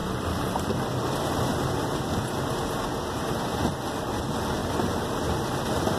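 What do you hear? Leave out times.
Heavy rain falling on a car's roof and windows, heard from inside the car as it drives, as a steady dense patter with road noise beneath.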